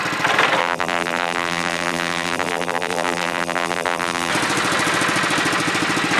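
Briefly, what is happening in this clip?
Small gas engine of a Stone 95 cm concrete mixer running steadily, with a fast, even firing beat.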